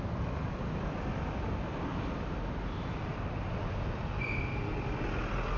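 Dense road traffic passing close by: a steady rumble of buses, cars and motorcycles, with a short high-pitched tone about four and a half seconds in.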